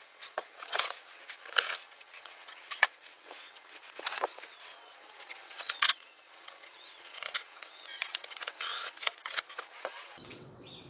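Irregular sharp metallic clicks and clinks of hand tools and parts as the motor is unbolted from an Electrolux clothes dryer. The clicking stops about ten and a half seconds in, giving way to a low steady background.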